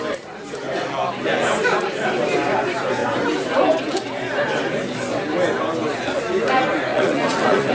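Many people talking at once in small groups in a large room: a steady hubbub of overlapping conversations with no single voice standing out.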